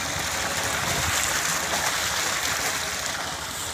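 Water gushing from a solar-powered tubewell's PVC discharge pipe into a concrete tank, a steady splashing rush that eases a little near the end. The flow is weaker than usual, which the owner puts down to the solar panels being partly shaded.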